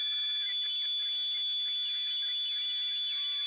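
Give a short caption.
Tormach PCNC 440 mill's spindle and axis motors while a 1/16-inch ball end mill cuts a groove in brass bar, sped up twentyfold.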